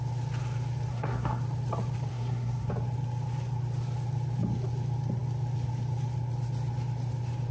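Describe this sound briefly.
A few soft taps and clicks as chopped vegetable pieces are dropped into a metal roasting pan, over a steady low hum.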